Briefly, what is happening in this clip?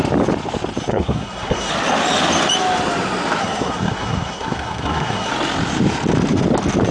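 Toyota Hilux D-4D turbo-diesel pickup crawling slowly over rocky ground: the engine runs at low revs while the tyres crunch and knock irregularly over stones and gravel.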